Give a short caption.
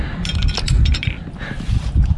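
Metal climbing gear clinking irregularly as the climber moves: carabiners and quickdraws jingling against each other on the harness, with uneven low buffeting on the microphone.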